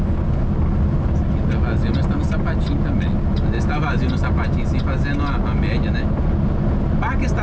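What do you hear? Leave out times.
Mercedes-Benz Atego truck's diesel engine running steadily at cruising speed, heard from inside the cab as a continuous low drone mixed with tyre and road noise.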